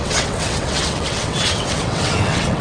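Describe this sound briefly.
Paintbrush scrubbing non-skid paint, which has sand in it, onto concrete steps.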